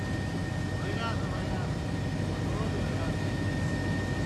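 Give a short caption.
Helicopter engine and rotor noise heard from inside the cabin in flight: a loud, steady drone with a constant high-pitched whine over it.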